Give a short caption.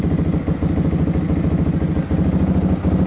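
Yamaha R15's single-cylinder engine idling loudly through an aftermarket Akrapovic-style exhaust, a steady low exhaust note that shifts slightly a few times.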